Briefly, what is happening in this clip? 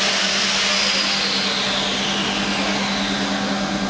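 Vibratory bowl feeder running at high speed: a steady hum under a dense, hissing rattle of hundreds of small metal rivets chattering in the aluminium bowl and along its feed track.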